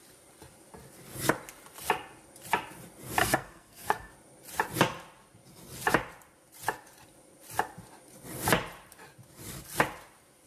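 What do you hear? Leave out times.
Chef's knife slicing a napa cabbage leaf into strips on a wooden cutting board, each cut ending in a knock of the blade on the board.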